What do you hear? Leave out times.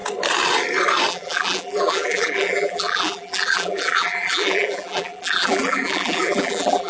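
Freezer frost being bitten and chewed.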